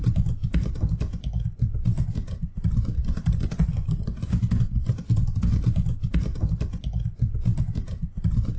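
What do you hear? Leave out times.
Continuous typing on a computer keyboard.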